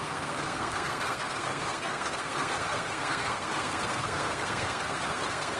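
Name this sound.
rain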